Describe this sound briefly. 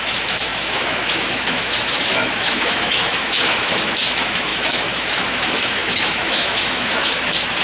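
Steady rain falling, an even hiss with a constant patter of drops and an occasional louder drop.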